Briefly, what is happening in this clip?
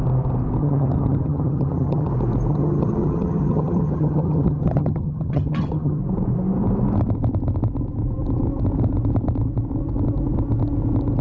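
Steady low rumble of wind and road noise with motor traffic passing.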